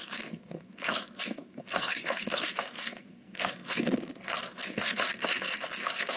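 Homemade balloon fidget filled with beads being squished and rubbed by hand close to the microphone: a dense, irregular crackling and crunching of beads and rubber.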